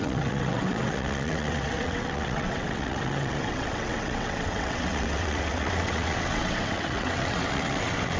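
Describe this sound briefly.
Cars driving past along a street, their engines rising and falling in pitch as they go by.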